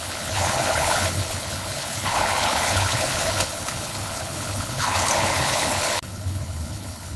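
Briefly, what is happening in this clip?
Ripe-jackfruit pakora batter sizzling as it deep-fries in hot sesame oil in a steel kadai. The sizzle swells several times as more spoonfuls of batter are dropped in.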